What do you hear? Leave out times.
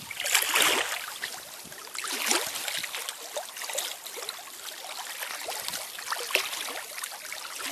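Small lake waves lapping and splashing in an irregular patter.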